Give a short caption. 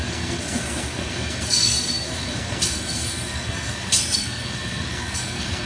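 Florida East Coast Railway freight cars rolling past at a grade crossing: a steady, loud rumble of steel wheels on rail, with irregular clanks and clicks through the first two-thirds. A thin, high, steady squeal comes in later on.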